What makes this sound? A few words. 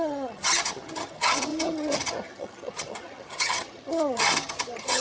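laughter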